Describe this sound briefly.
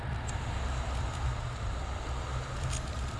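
Wind buffeting the microphone of a camera on a moving road bike: a steady low rumble with road noise and a few faint clicks.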